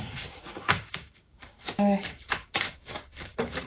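Tarot cards being drawn from a handheld deck and flicked out, a series of sharp, irregularly spaced card clicks. A short vocal sound about two seconds in.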